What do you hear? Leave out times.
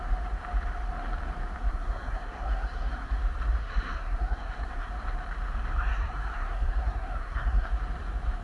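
Wind buffeting the microphone of a camera carried downhill on skis, a steady low rumble, with the hiss of skis sliding over snow.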